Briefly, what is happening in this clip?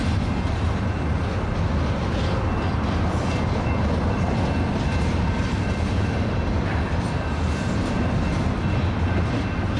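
Double-stack intermodal freight train rolling past: a steady rumble of steel wheels on rail, with scattered clicks and a faint high whine.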